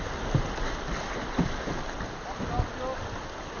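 River rapids rushing steadily over rocks right beside the canoe, a continuous hiss of whitewater, with a few soft low knocks.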